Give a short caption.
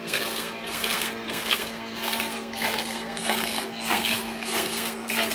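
Self-feeding log lathe running: a steady motor and belt-drive hum while the cutter head shaves the turning log.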